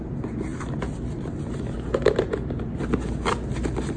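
Hands turning and handling a small cardboard product box, with faint scrapes and taps of fingers on the cardboard and a few louder ones a little after halfway.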